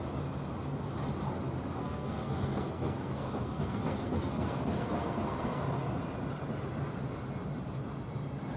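Double-stack intermodal freight cars rolling past at speed: a steady rumble of wheels on rail with the clickety-clack of wheels over rail joints.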